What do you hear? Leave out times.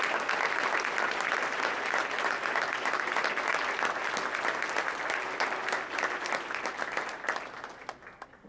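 Audience applauding: many hands clapping steadily.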